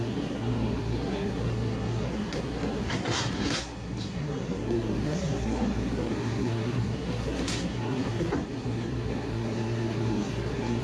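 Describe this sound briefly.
Two halves of a 285 series Sunrise Express sleeper train coupling.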